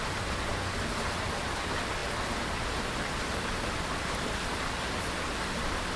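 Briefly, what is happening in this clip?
Steady rain falling, with a low rumble of distant thunder swelling and fading at times.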